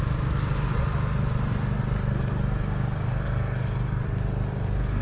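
A steady, low engine-like drone runs throughout, with a faint murmur of voices over it.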